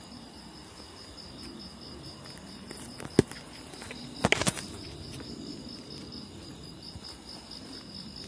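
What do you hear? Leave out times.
Night insects chirping in a steady, high, finely pulsing chorus. Sharp knocks and rustling break through it.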